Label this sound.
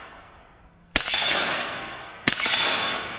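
rifle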